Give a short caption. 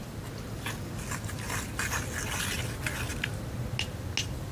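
Wooden spoon scraping peanut butter into a stone mortar, with several sharp clicks of wood against stone.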